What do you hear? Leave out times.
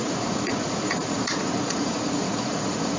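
A handful of short, sharp ticks.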